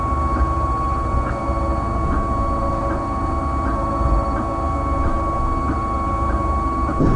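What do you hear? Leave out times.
Home-built wooden-frame 3D printer running while it prints.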